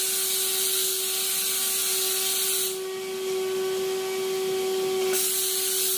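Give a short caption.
A mattress-cleaning machine runs steadily with a high motor whine, and its hose nozzle makes a rushing hiss as it is worked over the mattress. The hiss cuts out briefly several times while the motor keeps running.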